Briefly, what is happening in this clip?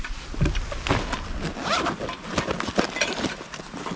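A backpack is set down on a rock and rummaged through: rustling fabric stuff sacks and irregular knocks and clicks as gear is pulled out.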